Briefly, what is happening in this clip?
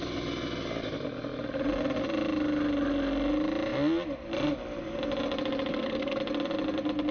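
Ported two-stroke sport ATV engine with an aftermarket expansion-chamber pipe, running under way with the revs rising and falling.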